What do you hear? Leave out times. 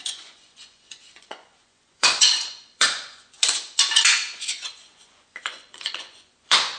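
Dry split kindling sticks clacking and clattering against each other as they are gathered up and laid into a wood stove's firebox, in several quick bursts with pauses between.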